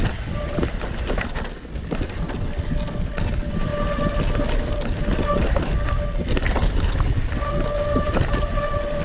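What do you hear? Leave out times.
Mountain bike riding fast down a rough, technical downhill trail: a steady rumble of wind on the microphone and tyres over roots and rocks, with frequent knocks and rattles from the bumps. Several times the disc brakes squeal briefly as the rider brakes.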